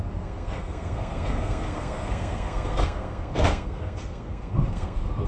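Tram running along its track, heard from inside the car: a steady low rumble with a few short knocks and rattles in the second half, the loudest a little past halfway.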